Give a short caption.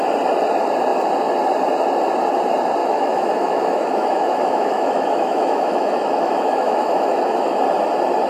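Propane burner firing a metal-melting furnace, a steady rushing noise that does not change while aluminum melts in the crucible.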